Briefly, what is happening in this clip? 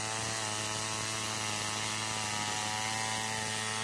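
Stihl two-stroke chainsaw with a 36-inch bar ripping coconut lumber lengthwise at full throttle.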